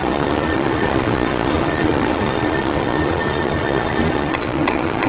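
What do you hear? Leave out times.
Metal-cutting machine tool running steadily with a constant hum.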